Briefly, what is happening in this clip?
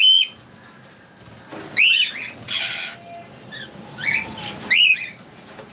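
Lovebirds chirping in quick, shrill calls again and again, with wing flaps and rustling as birds fly in and settle on a wooden perch.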